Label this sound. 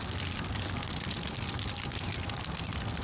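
fire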